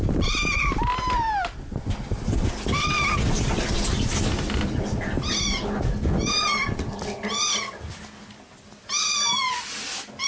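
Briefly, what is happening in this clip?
Two young kittens meowing over and over in a chorus of short, high mews, one call following another, begging for food.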